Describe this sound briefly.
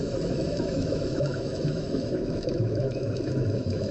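A scuba diver breathing through a regulator underwater.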